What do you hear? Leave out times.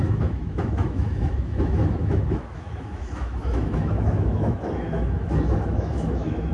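Running noise inside a JR East E531 series electric train: a steady low rumble with wheels clicking over rail joints and points, as the train runs into a station.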